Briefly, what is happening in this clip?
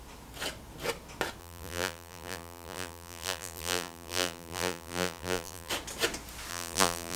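Metal palette knife scraping oil paint in many short strokes.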